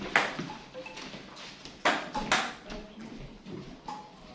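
Table tennis ball being struck by bats and bouncing on the table: a few sharp, short knocks, one near the start, a quick pair about two seconds in, and another near the end.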